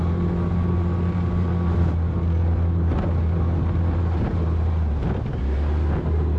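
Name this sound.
boat engine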